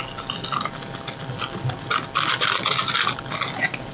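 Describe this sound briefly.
Crisp crinkling and crunching as powdered shrimp consommé seasoning is crumbled between the fingers over the soup pot.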